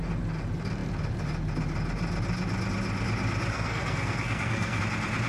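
Case IH 9330 tractor's diesel engine on a cold start after a week sitting in the cold, running and catching with smoke pouring from the stack, heard from inside the cab. The sound fills out about one and a half seconds in.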